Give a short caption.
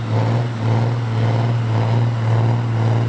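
Ford 7810 tractor's diesel engine held at steady high revs under full load, pulling a tractor-pull sled.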